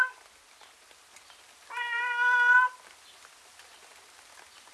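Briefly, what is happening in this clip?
A tomcat meowing miserably.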